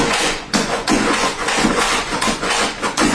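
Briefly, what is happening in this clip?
Carrots being pushed through a Rapid Prep mandoline's julienne blade on its finest setting.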